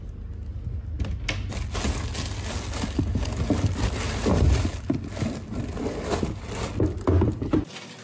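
Plastic bubble wrap around a package crinkling as it is handled and shifted, with a few knocks of the package against the cabinet about halfway through and near the end.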